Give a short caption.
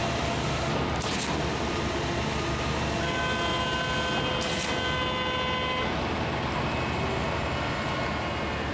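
Fundex F3500 piling rig's engine and hydraulics running steadily under load while it drills a large-diameter continuous-flight-auger pile.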